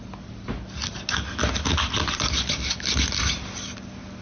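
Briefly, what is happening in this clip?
Kitchen knife cutting a hilsa into steaks on a wooden cutting board.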